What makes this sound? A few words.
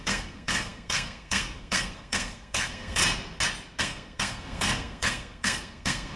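power hammer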